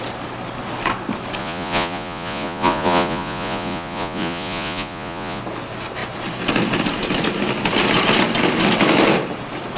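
Stage props being handled and moved: scattered knocks, then a rapid clattering rattle for about three seconds that stops sharply near the end.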